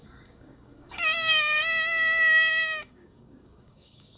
This is a sound that despite being short is heard loud and constant. It was not triggered by anyone, it is the natural meow of a cat.